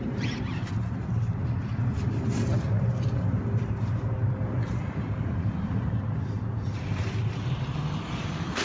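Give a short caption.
Vehicle engine idling with a steady low hum.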